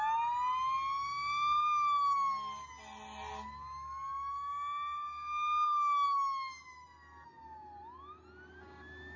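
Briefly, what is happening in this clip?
Several emergency-vehicle sirens sounding at once from passing fire engines and police vehicles: overlapping wails and a fast yelp, broken up by repeated air-horn blasts.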